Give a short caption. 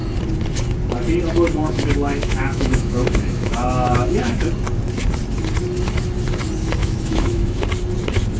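A stack of 2018 Score football trading cards being thumbed through by hand, card by card: a run of soft flicks, clicks and slides of card stock.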